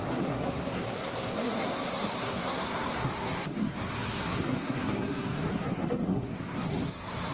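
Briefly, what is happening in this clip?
Road traffic passing steadily on a wet, slushy city road, a continuous tyre and engine noise.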